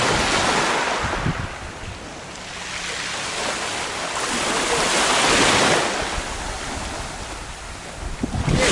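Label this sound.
sea waves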